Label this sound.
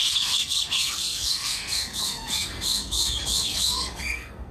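lory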